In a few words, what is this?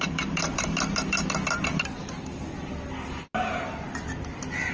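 spoon and bowl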